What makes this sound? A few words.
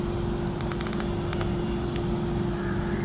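hum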